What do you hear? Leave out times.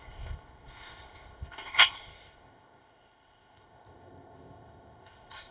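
Scattered metallic clicks and clinks from a Tree Lounge climbing tree stand's metal frame being handled and taken off a tree trunk.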